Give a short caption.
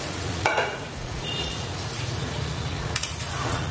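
Dal poured into a hot pan of fried fish head and tomato masala, sizzling with a steady hiss.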